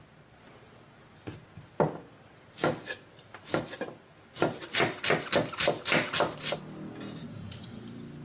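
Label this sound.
tap and knife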